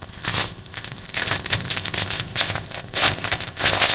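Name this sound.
card pack wrapper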